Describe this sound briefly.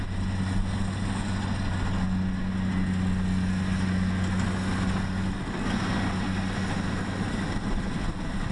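Kubota DC-70 Plus combine harvester running steadily as it cuts rice: its diesel engine and harvesting machinery make a loud, even, low hum.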